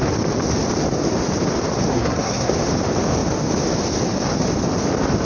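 Wind on the microphone mixed with the steady engine and wake noise of a large passenger ship passing close by, with a steady high hiss over it.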